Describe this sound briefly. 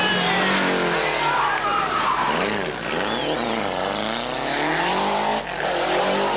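Rally car driven flat out through a corner, its engine revving hard and dropping off again as the driver shifts and lifts, with tyres squealing.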